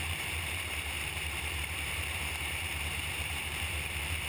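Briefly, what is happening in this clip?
Van's RV-4 light aircraft in flight: its piston engine and propeller droning steadily, with airflow rushing over the belly-mounted camera.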